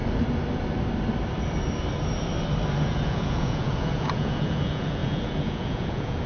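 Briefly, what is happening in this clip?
A Virgin Trains Class 390 Pendolino electric train running into the platform.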